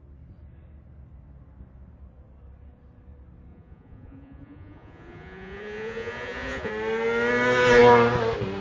Jacksons Ln, Scarborough, UK - olivers mount road racing ... 2021 ...
bob smith spring cup ... newcomers ... luhd pm-01 mics to zoom h5 ...